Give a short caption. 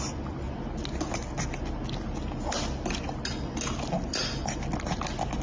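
Small dog eating from a ceramic bowl.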